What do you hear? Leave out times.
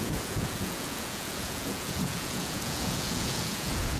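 Thunderstorm.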